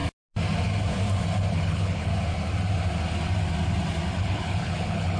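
A steady low hum, like a small motor or fan running, broken once by a split-second dropout under half a second in.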